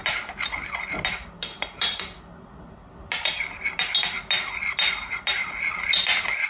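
Metal teaspoon stirring a little yeast and milk in a small ceramic bowl, clinking and scraping against the sides about twice a second with a short ring after each clink. The clinks pause for about a second midway, then resume.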